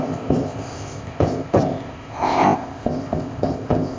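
A pen writing on a board: a run of short, sharp taps as each letter is stroked in, with a brief scratchy rub a little past the middle.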